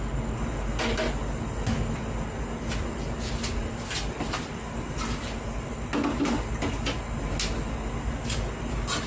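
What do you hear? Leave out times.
A few scattered knocks and clatters of kitchen things being handled.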